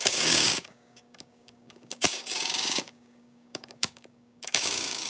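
Hex key loosening the small steel screws of a KTM 530 EXC oil suction pump cover: three short bursts of scraping, about two seconds apart, with light metallic clicks between them. The sound cuts off suddenly near the end.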